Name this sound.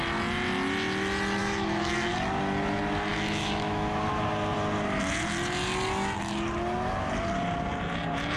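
car engine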